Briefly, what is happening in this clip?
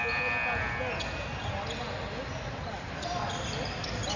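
Basketball being dribbled on a hardwood gym court, sharp bounces echoing in a large hall, with people shouting and talking in the background.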